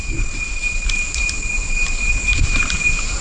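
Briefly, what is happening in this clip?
An insect's steady high-pitched trill.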